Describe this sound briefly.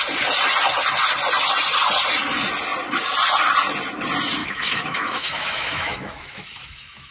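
Garden hose spray nozzle jetting water into a boat's bilge: a steady hiss and splash of water on the bottom and frames.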